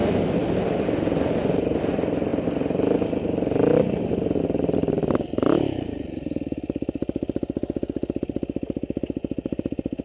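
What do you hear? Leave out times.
Dirt bike engine revving up and easing off over and over.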